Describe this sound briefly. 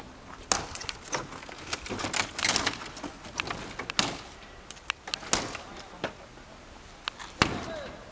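A wooden lath striking a cardboard-and-wooden-slat construction, giving repeated sharp whacks with cardboard crumpling and slats cracking between them.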